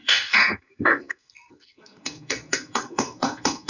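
A single person clapping, evenly spaced claps about five a second, starting about two seconds in. A few short loud sounds come before the claps, near the start.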